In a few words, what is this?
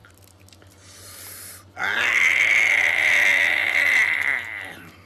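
man's voice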